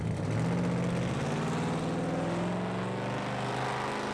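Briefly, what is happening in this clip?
Twin-turbo 427 cubic-inch LS V8 of a 1961 Buick Skylark pulling away down the strip.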